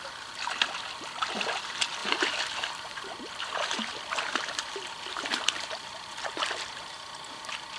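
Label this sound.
fish splashing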